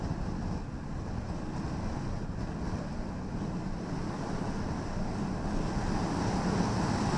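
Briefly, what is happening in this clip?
Wind noise buffeting the microphone on a moving Honda Africa Twin 1000cc motorcycle, over the rumble of its parallel-twin engine and tyres on a rough gravel road.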